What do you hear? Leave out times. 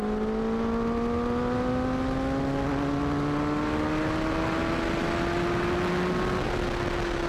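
Kawasaki ZX-6R inline-four engine heard from the saddle, with wind rushing over the microphone.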